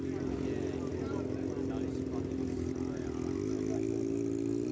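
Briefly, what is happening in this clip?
A hatchback car's engine running close by as the car rolls slowly past.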